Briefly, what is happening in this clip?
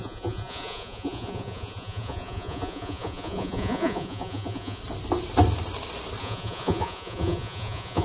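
Butter sizzling hard in a hot stainless steel frying pan, smoking and starting to burn, with a spatula scraping and knocking against the pan.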